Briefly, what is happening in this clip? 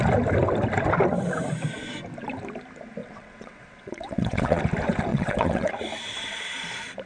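A diver breathing through a scuba regulator underwater.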